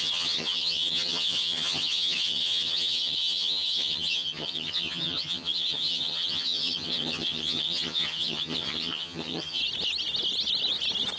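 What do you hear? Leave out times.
A large flock of baby chicks peeping together in a dense, unbroken chorus.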